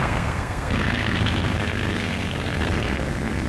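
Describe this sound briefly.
Artillery fire and shell explosions on an old newsreel soundtrack.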